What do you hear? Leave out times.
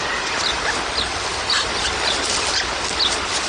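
Many short bird chirps and calls scattered over a steady outdoor background hiss around a white stork nest.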